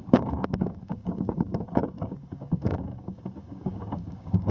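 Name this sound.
camera handling noise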